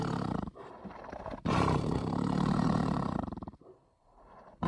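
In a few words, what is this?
tiger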